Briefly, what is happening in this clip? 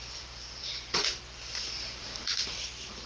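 Five scattered sharp clicks and taps, the first the loudest, with faint rustling between them: handling noise from someone moving about and touching things right next to the microphone.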